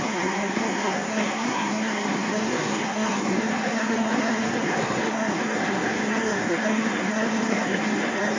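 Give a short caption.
2006 Adast Dominant 847 four-unit sheetfed offset printing press running steadily: a dense, even machine din with several steady hums.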